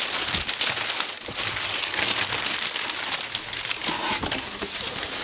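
Crumpled packing paper rustling and crackling continuously as it is pulled by hand out of a cardboard box and dropped on the floor.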